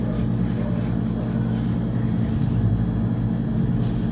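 Hand-writing on a sheet of paper: soft, irregular scratches of the pen strokes as the words 'Costo de Venta' are written, over a steady low hum.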